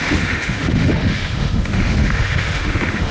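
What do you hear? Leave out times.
Diamondback Mission 2 mountain bike descending a dirt trail: tyres rolling and the bike rattling over the rough ground, an uneven rumble with scattered knocks, and wind on the microphone.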